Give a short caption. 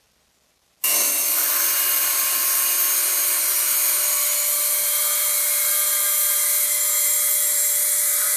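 Handheld rotary tool with a small sanding drum running at high speed, sanding the edge of a moulded vegetable-tanned leather case.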